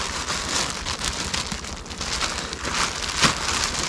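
Leaves and twigs rustling and crackling as someone pushes through dense brush, a steady run of small snaps with a sharper snap about three and a half seconds in.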